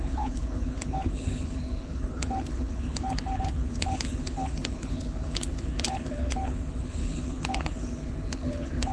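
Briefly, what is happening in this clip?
Short, faint keypad beeps from an LG Cosmos 3 flip-style phone, one per button press as its menus are scrolled, irregularly spaced and sometimes two or three in quick succession, with light clicks of the keys.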